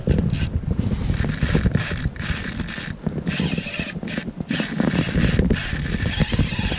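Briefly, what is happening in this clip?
Spinning reel being worked while playing a salmon, its mechanism turning in short spells, over a heavy rumble of wind and handling on the camera microphone.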